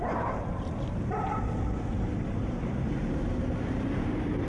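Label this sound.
dog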